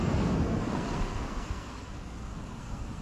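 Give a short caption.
Ocean surf breaking and washing up the sand around the microphone.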